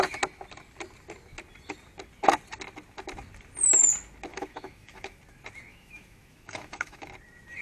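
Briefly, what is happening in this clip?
Birds calling: a run of short, sharp calls or taps, with a few loud, thin, high chirps that drop in pitch.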